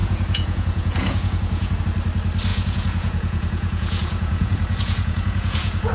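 Vehicle engine idling with a steady low throb that cuts off abruptly at the end. Light crunching rustles over it, like footsteps in dry leaves.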